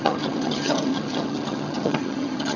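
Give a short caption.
Steel exhaust pipe and clamp parts being handled and fitted under a car, with light metal clicks over a steady low workshop hum.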